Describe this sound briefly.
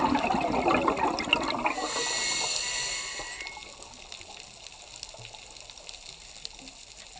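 Scuba diver's breathing heard underwater.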